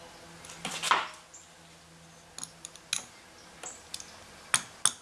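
Seating a Yamaha outboard's water pump lower housing seal over the driveshaft: a brief scrape about a second in, a few light knocks, then sharp taps about three a second near the end as the seal is driven down flush in the lower unit housing.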